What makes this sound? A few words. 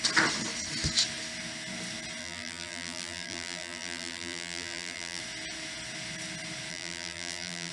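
paper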